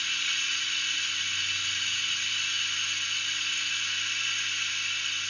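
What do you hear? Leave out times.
Zimo 645R sound decoder in a Heljan OO-gauge Class 28 Co-Bo model playing a steady whirring hiss of the recorded diesel locomotive standing still, through the model's small speaker.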